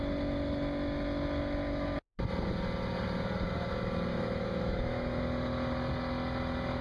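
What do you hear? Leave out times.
A boat's motor running steadily under way, a constant drone over a steady hiss.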